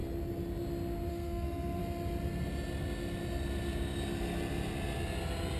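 Synergy E7se electric RC helicopter in flight at a distance: a steady whine from its motor and rotor blades, over a low rumble. Its pitch shifts near the end.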